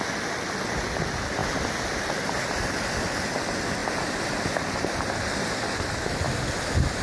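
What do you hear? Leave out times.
Sediment-laden flash-flood water rushing down a shallow river channel, a steady rushing hiss.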